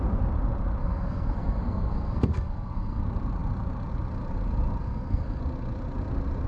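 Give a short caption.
Road traffic crossing the steel truss bridge overhead.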